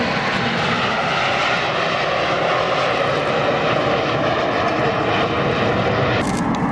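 A close formation of four Kawasaki T-4 jet trainers flying past, their twin turbofan engines giving a steady jet noise with a faint whine. The high hiss drops off sharply near the end.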